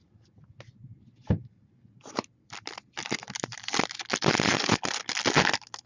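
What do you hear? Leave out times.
Trading cards being handled with scattered light clicks.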